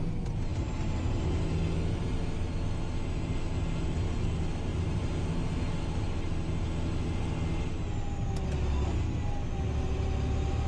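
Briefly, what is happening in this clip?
John Deere 8520 tractor's diesel engine running steadily.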